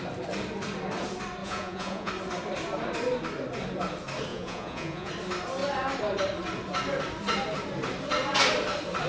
Derb Anbou, Marrakech, Marokko - metal workers
Lot of small workshops where they work with metal. Recorded with Sony PCM D-100 with built-in microphones
Marrakech, Morocco